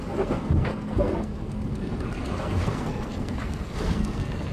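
Wind buffeting the microphone over open water, with the wash of the sea against a boat and a faint steady hum for a couple of seconds.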